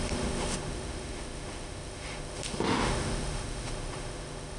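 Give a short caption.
Light rustling and handling noises over a faint steady hum in a small room.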